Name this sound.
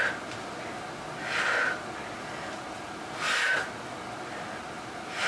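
breathing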